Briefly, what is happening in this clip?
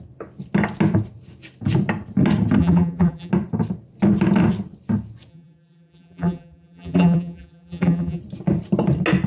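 Gloved hands and a wooden spatula patting and pressing a mashed potato and bulgur mixture flat on a ceramic platter: bursts of soft thuds and knocks, with the spatula and plate tapping against the counter.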